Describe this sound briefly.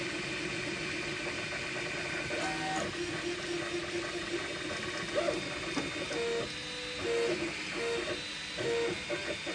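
MakerBot Replicator 2 desktop 3D printer printing in PLA: its fan and stepper motors run steadily.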